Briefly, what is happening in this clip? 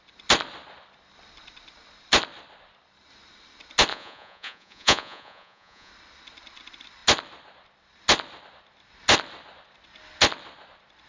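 AR-15 rifle in 5.56 fired in slow semi-automatic.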